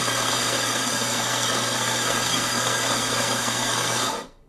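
Eureka Zenith 65E high-speed espresso grinder, with its 510-watt motor and 65 mm flat steel burrs, grinding a dose of coffee into a portafilter: a steady motor hum and whirr of beans being ground. It cuts off near the end.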